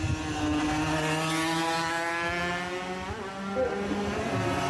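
Two-stroke racing motorcycle engines at full race pace: one bike's buzzing exhaust note drops steadily in pitch as it eases off through a corner, then a second bike's note rises as it comes through near the end.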